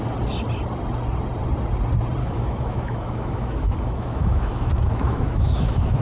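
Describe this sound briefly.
Outdoor ambience dominated by a fluttering low rumble of wind buffeting the camera's microphone, with a few soft thumps.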